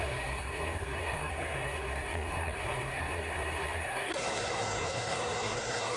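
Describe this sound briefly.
Steady noise inside a fighter jet's cockpit: a hum with several fixed tones.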